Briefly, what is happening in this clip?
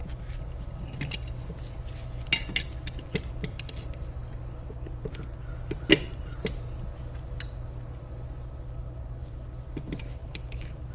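Scattered small metallic clicks and taps of needle-nose pliers and a screwdriver working the brass tubes out of a Rochester Quadrajet carburetor's aluminum air horn, over a steady low hum.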